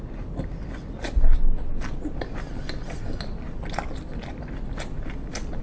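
Close-miked chewing of a mouthful of mullet sashimi with raw garlic and green chili: a run of irregular clicks and crunches, with one louder dull thump about one and a half seconds in.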